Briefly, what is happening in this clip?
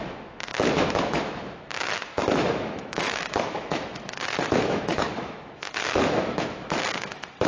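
Ground-fired fireworks going off.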